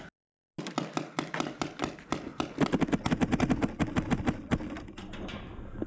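Paintball markers firing rapid strings of shots, up to about eight a second, the firing stopping about four and a half seconds in.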